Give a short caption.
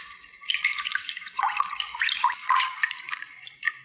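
A whisk beats an egg-yolk and milk custard mixture with quick clinks and small liquid splashes.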